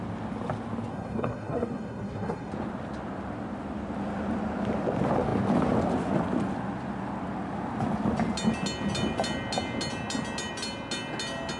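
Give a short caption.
Road traffic passing over a railroad grade crossing.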